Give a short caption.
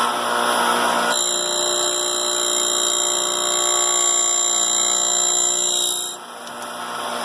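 Three-phase surface grinder running on a frequency converter: a steady machine whine of several tones.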